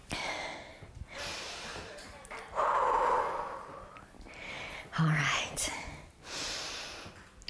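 A woman breathing hard after an exercise set: a string of deep, audible breaths. The loudest comes about three seconds in, and a short voiced sound follows a little after five seconds.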